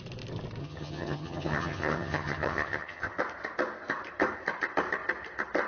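A fast run of sharp clicks, about three to four a second, fading in from silence and growing louder, over a faint steady high tone.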